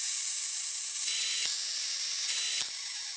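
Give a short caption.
Sharp clanks and knocks of steel pieces and clamps being set on a steel welding table.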